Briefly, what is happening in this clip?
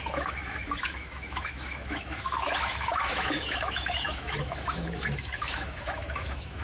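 Water poured in a steady stream into a plastic bucket of sliced green bananas, adding the water for fermenting them as animal feed.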